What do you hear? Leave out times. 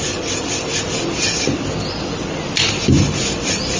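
Rolling pin working paratha dough on a granite rolling board: faint rubbing.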